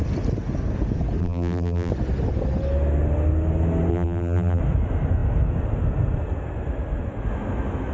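Open-top convertible car driving, with the engine and road noise running as a steady low rumble and wind buffeting the microphone. From about one and a half seconds in, the engine note climbs for a couple of seconds as the car accelerates.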